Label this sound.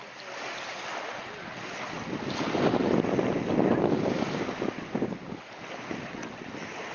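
wind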